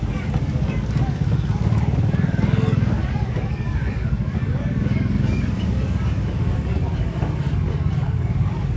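Several motor scooters running at low speed close by as they ride past, a steady low engine drone, with a crowd of people's voices talking over it.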